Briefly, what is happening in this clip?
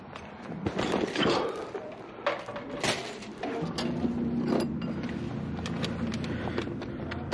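Irregular clicks, knocks and rattles of small metal hardware and cable being handled at a fiber drop terminal.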